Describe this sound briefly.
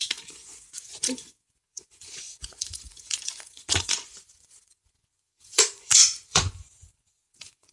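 Handling noise: irregular rustles, scrapes and knocks as the camera and toys are moved about.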